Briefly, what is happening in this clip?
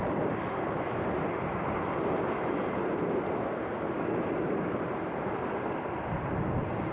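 Boeing 747 freighter's jet engines running as it moves along the ground: a steady, broad engine noise that swells and eases slowly.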